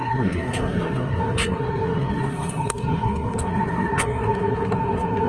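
Steady cabin noise of a jet airliner on the ground: a low even roar with a steady whine of two tones from the engines and air systems, and a sharp click about two and a half seconds in.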